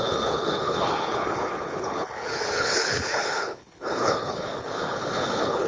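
A loud, steady rushing hiss that drops out briefly about four seconds in, then carries on. A man's voice comes in near the end.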